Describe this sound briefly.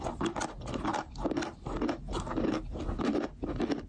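Dry chalk being bitten and chewed close to the microphone: a dense run of sharp, dry crunches with a scraping texture, one close after another.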